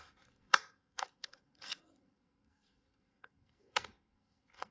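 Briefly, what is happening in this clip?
Irregular sharp plastic clicks and knocks from a DPVR VR headset's plastic frame and head strap being handled and taken apart.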